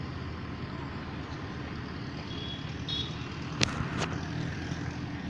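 Pliers and copper wire being handled while leads are twisted onto the fan's coil loops: three short sharp clicks in the second half, over a steady low background rumble.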